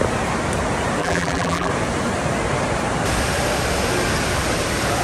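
Steady rush of water in an indoor water park. After a cut about two and a half seconds in, water churns through the run-out pool of a tube water slide.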